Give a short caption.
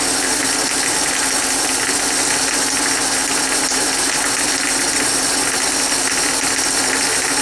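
Shavette razor with a pre-cut Shark half blade scraping through lathered neck stubble: a faint rasping hiss broken by irregular small crackles as whiskers are cut.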